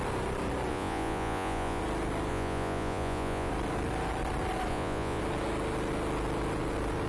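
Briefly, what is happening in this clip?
Several 6.5 hp racing-kart engines running together, their pitches rising and falling as the karts speed up and slow through the corners.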